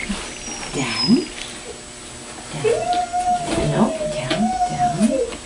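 A dog whining: a short whine about half a second in, then a long drawn-out, wavering whine lasting about two and a half seconds.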